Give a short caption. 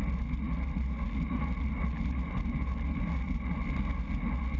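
Steady, loud wind rumble on a GoPro mounted on a moving road bike, with road and tyre noise underneath, unchanging as the bike rolls along at speed.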